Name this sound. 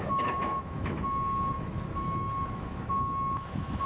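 truck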